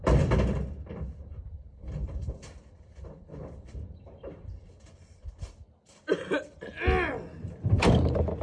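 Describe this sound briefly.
Irregular heavy thuds and knocks as heavy objects are handled and shifted.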